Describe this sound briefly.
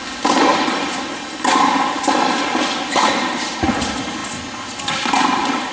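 A tennis ball being struck by rackets and bouncing on an indoor hard court during a rally.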